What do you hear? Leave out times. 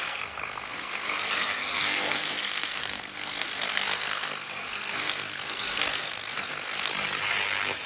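Handheld fiber laser gun cutting steel plate.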